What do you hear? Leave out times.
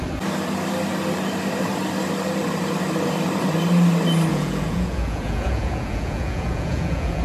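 Steady engine-like rumble and noise of a busy background, its character changing abruptly at several edit cuts.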